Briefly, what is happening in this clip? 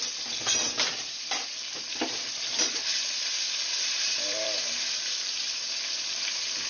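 Flour-battered snapper steaks deep-frying in hot oil, a steady sizzle.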